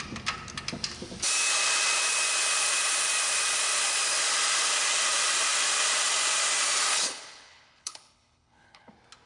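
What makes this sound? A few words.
power tool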